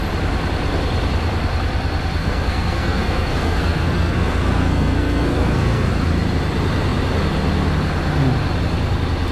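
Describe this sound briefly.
Steady on-board riding noise from a Honda NC750X at low speed: a deep, constant rumble of wind on the bike-mounted microphone over the parallel-twin engine, with the hiss of tyres on a wet road.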